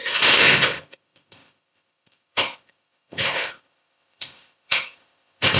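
Plastic K'nex pieces clattering as a hand rummages through a pile of loose parts, with several single sharp clicks of rods and connectors being fitted together.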